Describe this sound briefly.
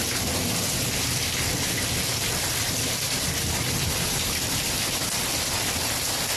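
Heavy rain pouring steadily, with water streaming down off a roof edge, and a low rumble of thunder in the storm.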